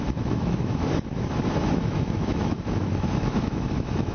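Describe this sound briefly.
Honda CBR500's parallel-twin engine running at a steady cruise, under loud wind rush on the microphone.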